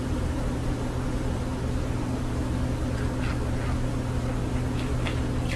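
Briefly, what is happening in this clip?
Steady low mechanical hum, like an appliance or fan running.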